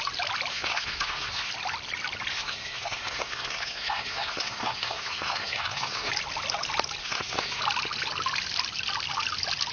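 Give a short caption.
Water from a garden water feature trickling steadily, a little fainter in the later part.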